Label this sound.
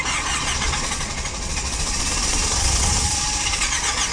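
car starter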